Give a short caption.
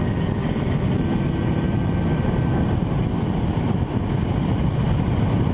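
Motorcycle engine running at steady mid-range revs on the move, its pitch drifting slowly up and down with the throttle, under a continuous rush of wind and road noise.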